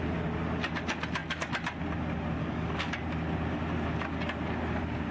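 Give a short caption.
Cat 304C CR mini excavator's diesel engine running steadily as it works, with a few scrapes and clicks of a rake spreading asphalt.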